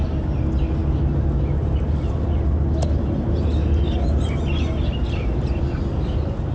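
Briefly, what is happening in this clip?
Outdoor beach ambience.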